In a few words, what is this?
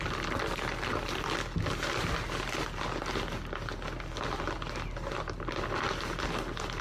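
plastic bag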